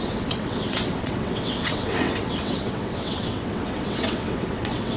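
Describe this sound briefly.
A few sharp plastic clicks from a Transformers Waspinator action figure's ball joints being moved as it is posed.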